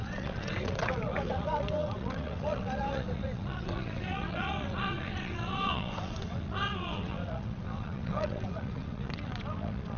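Players and coaches shouting and calling out on a football pitch, with a cluster of loud calls between about four and seven seconds in. A steady low hum runs underneath.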